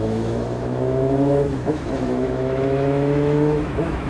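Honda Hornet motorcycle's inline-four engine accelerating hard, its pitch climbing steadily. The pitch dips briefly at an upshift a little under two seconds in, climbs again, and drops at another upshift at the very end.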